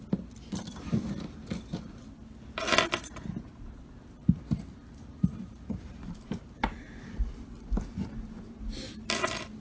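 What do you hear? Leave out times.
Metal costume-jewelry earrings clinking and jingling as they are handled and set down on a wooden tabletop.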